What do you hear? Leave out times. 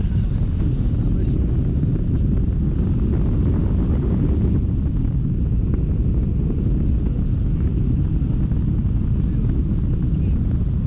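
Loud, steady low rumble of wind buffeting the microphone of a camera carried through the air by a tandem paraglider in flight.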